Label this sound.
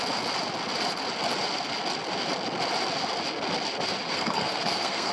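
boat wake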